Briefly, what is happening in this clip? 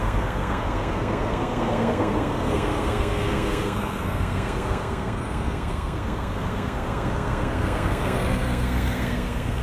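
Busy city road traffic: cars, a black cab and vans passing and pulling away from traffic lights, a steady rumble of engines and tyres with a few louder swells as vehicles go by.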